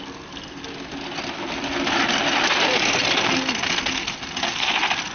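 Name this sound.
bicycle tyres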